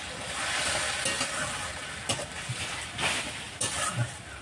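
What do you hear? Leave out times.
Ground spice paste sizzling and frying in oil in a stainless steel kadai as a spatula stirs and scrapes it, with a few sharp clinks of the spatula against the pan. This is the masala being fried down (koshano) for a curry.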